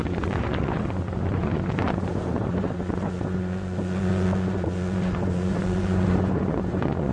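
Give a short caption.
Motorboat engine running steadily underway, a constant low hum with water and wind noise on the microphone.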